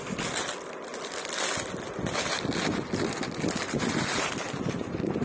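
Rustling and crackling of folded suit fabric being handled and shifted about, in short irregular rustles that are loudest about one and a half seconds in.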